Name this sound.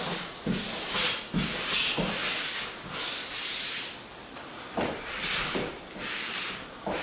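squeegee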